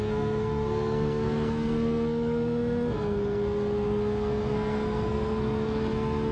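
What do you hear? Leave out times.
Homemade 5-litre V12 engine heard from inside the cockpit of a land speed car on a full-throttle run from a near standstill to over 200 mph.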